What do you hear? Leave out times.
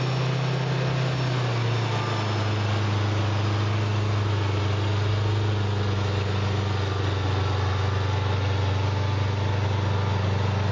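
Heavy diesel engines running steadily at low revs as a mired off-road truck is pulled by an excavator.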